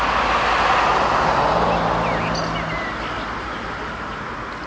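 A passing vehicle whose steady noise fades as it moves away, with a couple of faint bird chirps about two and a half seconds in.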